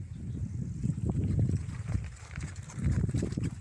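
Wind buffeting a phone microphone outdoors: a low, uneven rumble that swells and fades, with a few faint clicks.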